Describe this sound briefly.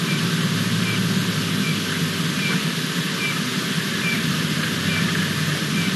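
Outdoor wildlife-camera ambience.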